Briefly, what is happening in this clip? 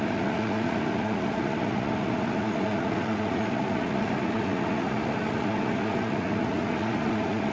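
Truck-mounted water-well drilling rig running.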